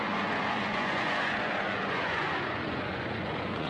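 Propeller fighter aircraft engines droning steadily, with a pitch that slides slowly down through the middle.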